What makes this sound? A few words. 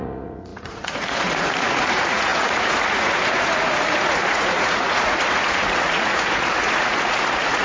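applause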